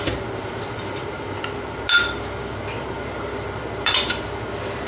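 A metal spoon clinking against a ceramic bowl of sauce: one sharp, ringing clink about two seconds in, then a quick run of clinks near the end.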